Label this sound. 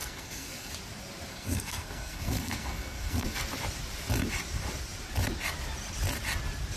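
knife chopping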